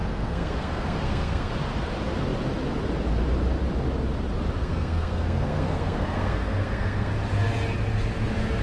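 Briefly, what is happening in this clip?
Steady city street traffic: a constant low rumble of passing cars and trucks.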